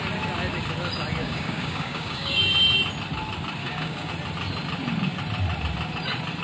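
Motorcycle engines running as a group of motorbikes rides slowly past, with voices mixed in. A brief louder sound with a high-pitched tone comes about two and a half seconds in.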